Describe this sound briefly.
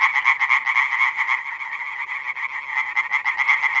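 European tree frogs (Hyla arborea) calling: a nearby male gives a fast, even train of short notes, loud and continuous, over a chorus of other tree frogs, the series faltering briefly a few times before picking up again.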